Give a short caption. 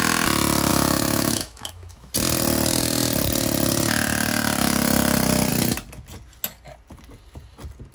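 Pneumatic air hammer with a chisel bit chipping a concrete floor, in three runs of rapid hammering.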